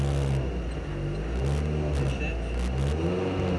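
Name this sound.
car engine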